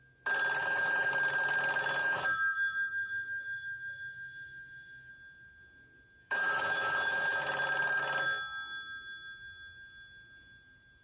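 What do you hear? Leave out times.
Electromechanical twin metal bells of a rotary-dial wall telephone ringing for an incoming call.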